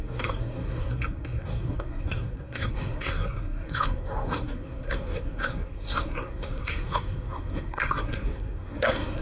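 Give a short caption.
A person chewing and biting a mouthful of rice and curry, eating by hand.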